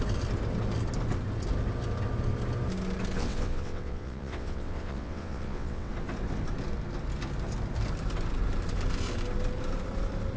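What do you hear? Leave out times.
Kei truck's small engine and road noise heard from inside the cab while driving, a steady drone whose engine note changes pitch a few times with speed.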